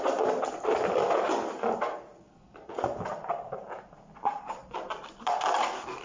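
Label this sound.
balloon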